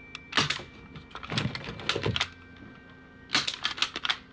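Airsoft pistol firing, several sharp snaps with quick clicks and rattles after them, coming in about four groups spread across a few seconds.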